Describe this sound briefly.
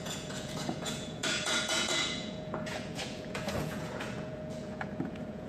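Hot asphalt mix being rodded with a metal tool in a steel briquette mold: irregular clinks, knocks and scrapes of metal on metal, in busy runs, over a steady hum.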